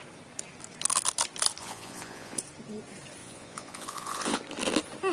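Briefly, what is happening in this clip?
Crisp crunching of dry snack food being eaten, mixed with crinkling of a plastic snack bag.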